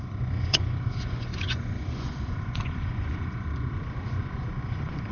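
Electric trolling motor running, a steady low hum with a faint high whine; a single sharp click a little under a second in.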